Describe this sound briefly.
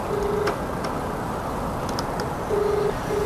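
Mobile phone ringback tone on an outgoing call that is still unanswered.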